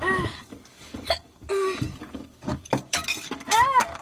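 A person laughing in three short bursts, the loudest near the end, with scattered sharp knocks between them as things are shaken.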